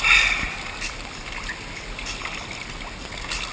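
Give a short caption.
Kayak paddle strokes: quiet splashing and swishing of the paddle blades in the water.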